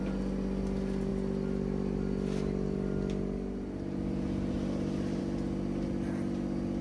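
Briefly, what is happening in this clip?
Motor engine running at a steady pitch.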